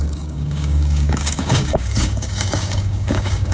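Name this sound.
knocking on wood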